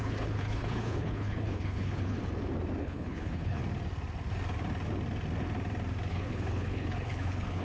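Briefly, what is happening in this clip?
KTM 390 Adventure's single-cylinder engine running at a steady, low speed while riding a dirt track, the note holding nearly constant, over an even hiss of wind and tyre noise.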